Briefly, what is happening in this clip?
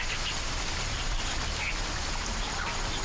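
Flooded rice-paddy ambience: a steady high insect drone.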